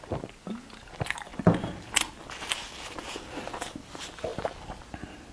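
A person gulping a drink from a small plastic bottle close to a clip-on microphone: wet swallowing and mouth sounds mixed with irregular clicks and a few sharper knocks.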